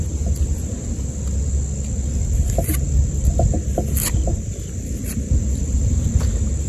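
A steady high-pitched trill of insects, with a few short scrapes of a knife blade on wood.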